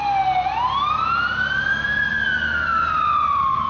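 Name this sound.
siren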